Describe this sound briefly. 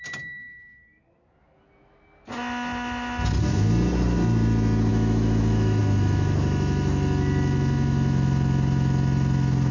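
Mitsubishi Lancer Evolution X's turbocharged 2.0-litre four-cylinder being started.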